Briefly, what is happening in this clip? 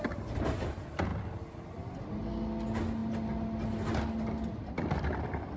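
A rear-loader garbage truck's engine and hydraulics run with a steady pitched hum, which drops away and glides back up in pitch several times as the cart tippers and packer are worked. Scattered bangs and knocks come from carts and trash hitting the hopper.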